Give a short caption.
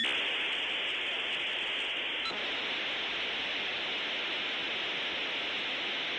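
Dial-up modem handshake while connecting: a short burst of stacked steady tones.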